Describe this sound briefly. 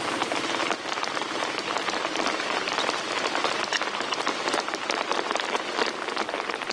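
Steady rain falling, with a dense patter of individual drops.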